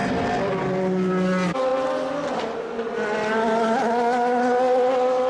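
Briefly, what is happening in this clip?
Race car engines running hard on track, loud and continuous.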